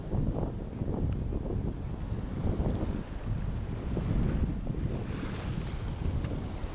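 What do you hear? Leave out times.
Wind buffeting the microphone, a steady low rumble, over the wash of small waves breaking on a sandy beach.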